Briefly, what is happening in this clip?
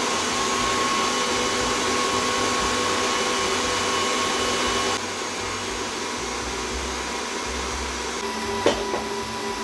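Kenwood stand mixer motor running, beating butter, sugar and eggs.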